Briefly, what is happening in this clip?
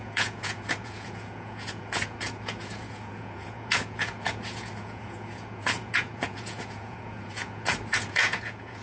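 A tarot deck being shuffled by hand: irregular runs of soft card snaps and riffles in short clusters.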